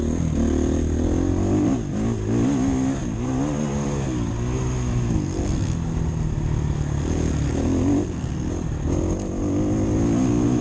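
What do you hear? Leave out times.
Enduro motorcycle engine running under riding load off-road, its pitch rising and falling continuously as the throttle is opened and closed.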